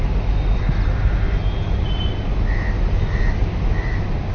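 Steady low electrical hum of energised substation transformers, with a bird calling over it: a few high chirps, then four short, even notes spaced a little over half a second apart.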